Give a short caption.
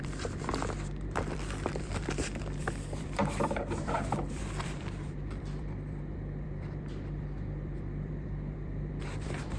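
Kraft-paper envelope being handled.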